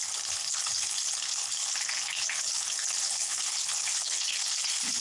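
Semolina-coated veggie patties deep-frying in hot oil in a kadai: a steady sizzle full of small crackles, while a spatula turns them in the pan.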